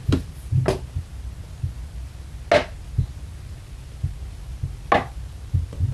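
A few light, sharp clicks and taps from small makeup containers being handled, the two loudest about two and a half and four and a half seconds in.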